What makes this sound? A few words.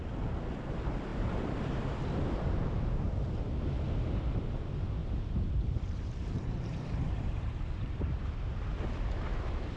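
surf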